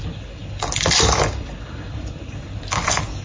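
Milk tea ladled up and poured back into the pot, splashing in three short bursts with quieter gaps between.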